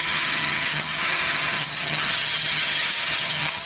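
Hand-held power drill running steadily with a constant whine as its bit cuts through the metal wall of an air rifle's air tube, being pushed right through to the far side to drill a screw hole for the bottle adapter.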